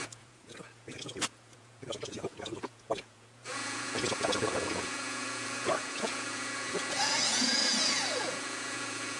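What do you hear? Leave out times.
Vertical milling machine spindle running with an edge finder, a steady whine with several tones.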